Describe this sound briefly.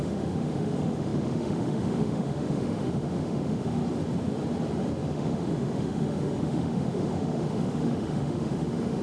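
Steady cabin noise of an Airbus A319 in flight: an even low rumble of the engines and airflow heard inside the passenger cabin, unchanging throughout.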